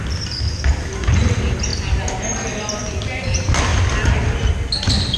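Badminton being played on a hardwood gym floor: sharp hits and low thuds every second or so, with short high shoe squeaks, echoing in the large hall.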